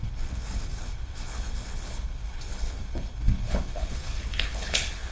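Marker writing on a whiteboard: a series of short, faint scratchy strokes, the strongest a little before the end.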